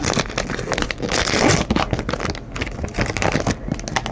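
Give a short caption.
A trading card pack's wrapper being crinkled and torn open by hand.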